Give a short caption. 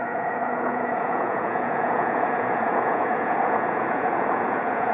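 JR electric commuter train passing on the tracks below.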